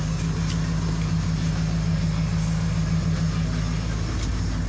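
Engine idling steadily: a low, even hum, with a few faint clicks over it.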